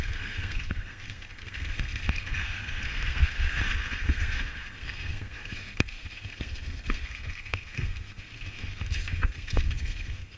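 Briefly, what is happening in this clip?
Specialized Stumpjumper mountain bike descending a gravel trail at speed: tyres rolling over loose gravel, constant clicks and knocks as the bike rattles over bumps, and low wind rumble on the camera microphone.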